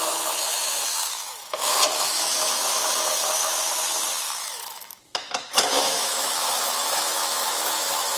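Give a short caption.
Milwaukee cordless battery ratchet with a 13 mm socket spinning bolts out.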